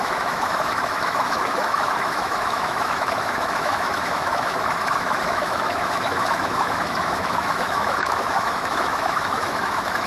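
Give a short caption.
Small creek spilling over a rock ledge into a pool: a steady, even babbling and splashing of running water.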